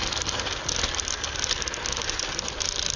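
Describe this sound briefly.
Riding noise of a Segway Ninebot ES4 electric kick scooter moving along a city street: a steady low rumble and road hiss, with frequent small clicks and rattles.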